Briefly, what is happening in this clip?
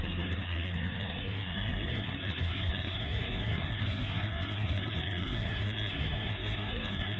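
Propel HD Video quadcopter's electric motors and propellers whining steadily in flight, the pitch of the whine shifting up and down a few times, over a heavy low rumble.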